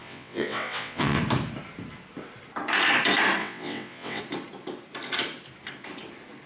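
Metal clunks and scraping as a steel lower suspension arm is manoeuvred into its subframe mounts and a bolt is pushed through its bush. A heavy knock comes about a second in, and a longer scraping rattle around two and a half seconds in, among lighter clicks.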